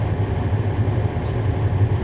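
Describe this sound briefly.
Cummins ISL9 inline-six diesel of a NABI 40-SFW transit bus running steadily, heard from inside the bus as a low, even hum, with a few faint short clicks.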